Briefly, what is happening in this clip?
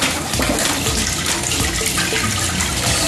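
Tap water running and splashing as mango and papaya are rinsed by hand, with occasional light knocks.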